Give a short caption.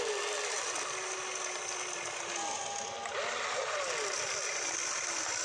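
RC excavator's electric motors and gears whining as the boom, arm and bucket work and the upper body swings, in stop-start cycles that repeat.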